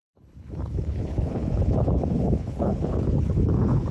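Wind buffeting the microphone, an uneven, gusting low rumble that starts about half a second in, after a moment of dead silence.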